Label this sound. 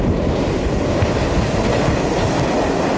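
subway train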